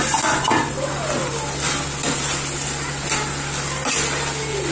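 Diced potatoes and onions sizzling as they fry in a kadai, while a steel slotted spoon stirs them. The spoon scrapes and knocks against the pan several times, a quick cluster near the start and then single strokes about once a second.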